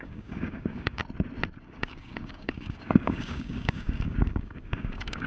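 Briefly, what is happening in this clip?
Shot timer beep.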